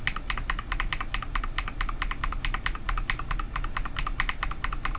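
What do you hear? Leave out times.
Fast typing on a mechanical keyboard fitted with linear switches: a rapid, dense run of keystroke clacks.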